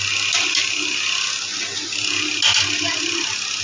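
Nimki deep-frying in hot oil in a kadhai, a steady sizzle. A few sharp metal clicks of the wire skimmer against the pan come about half a second in, again just after, and once near the middle.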